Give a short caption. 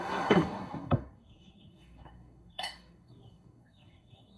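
Kitchen handling noise on a countertop while working pie dough.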